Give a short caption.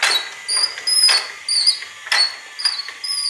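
Marbles rolling along plastic track in a continuous, dense clicking rattle.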